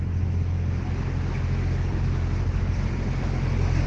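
Canal tour boat's motor running steadily with a constant low hum, under an even hiss of water and wind.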